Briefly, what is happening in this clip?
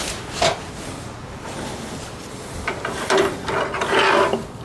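Scattered knocks, clicks and scrapes of a heavy squared timber (cant) being shifted and set on a metal log table.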